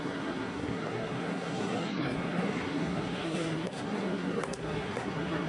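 Steady outdoor rushing noise with a low, even hum, and a few sharp clicks about three and a half to four and a half seconds in.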